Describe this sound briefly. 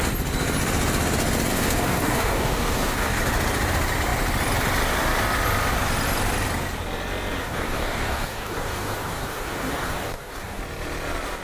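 KTM Duke 390's single-cylinder engine running as the motorcycle rides along, a steady low rumble mixed with a rush of wind and road noise.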